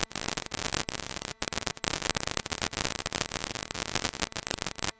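Quanta output of a Steady State Fate Quantum Rainbow 2 analog noise module: dense, irregular crackling like the surface noise of a vinyl record. It cuts off suddenly about four and a half seconds in, leaving a brief faint hum.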